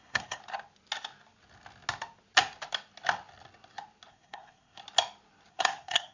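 Metal side-cutting pliers clicking and scraping against small steel locking washers and screws inside a Bakelite antenna rotor housing as they are pried loose. The clicks come irregularly, with a few louder snaps in the second half.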